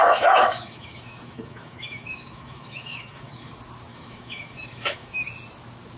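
A dog barking four times in quick succession, about three barks a second, then only faint scattered high chirps and a single sharp click.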